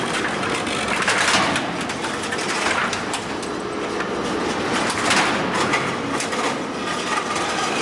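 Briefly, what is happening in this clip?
Komar EM-40G auger compactor's screw auger crushing a treadmill and a wooden pallet: continuous grinding with frequent cracks and snaps of splintering wood and breaking plastic.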